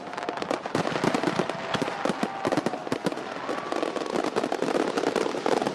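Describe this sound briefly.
Aerial fireworks display: a dense, continuous barrage of sharp cracks and pops from bursting shells and crackling stars.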